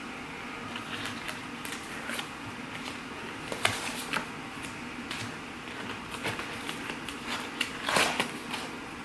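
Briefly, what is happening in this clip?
Paper sticker sheets being pulled from cardboard file boxes and handled.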